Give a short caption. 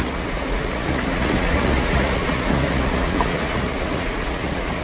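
Jeep Wrangler driving slowly through standing water.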